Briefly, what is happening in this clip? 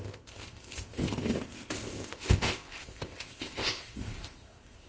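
A knife scraping and cutting through packing tape on a polystyrene foam shipping box, and the foam lid scraping as it is worked loose, in irregular strokes with short pauses.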